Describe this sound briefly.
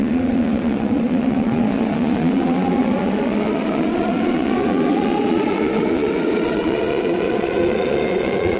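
Metrowagonmash 81-series metro train running through the station.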